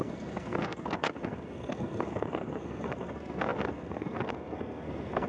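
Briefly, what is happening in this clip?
Motorcycle riding along a dirt road: wind buffeting the microphone over the engine and tyre noise, with scattered clicks and knocks from the rough surface.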